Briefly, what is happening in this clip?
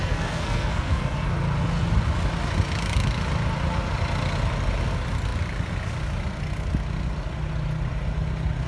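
Dump truck's diesel engine running steadily.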